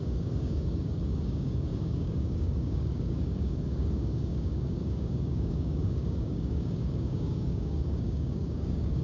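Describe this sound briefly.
Dirt late model race car's V8 engine idling steadily with a deep, unbroken rumble, run for a warm-up heat cycle.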